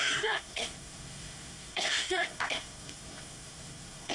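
A person coughing: three short coughs about two seconds apart, the last one briefest.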